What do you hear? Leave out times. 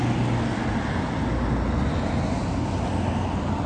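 Road traffic on a wet street: a motor vehicle going by with a steady engine rumble and tyre hiss.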